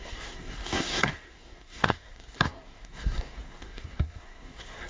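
Hatchet blade striking a birch log set on a chopping stump, hewing it down: several sharp chops at irregular intervals, the loudest about a second in.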